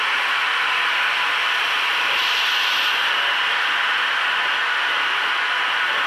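Handheld corded electric power tool running steadily as its bit grinds and carves into a bonsai trunk, with a brief sharper hiss about two and a half seconds in.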